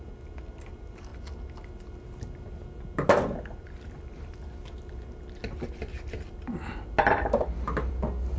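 Poultry shears and a knife handled on a wooden cutting board while a raw duck is cut up through the bones: scattered small clicks and snips, with a sharp knock about three seconds in and a louder cluster of knocks around eight seconds.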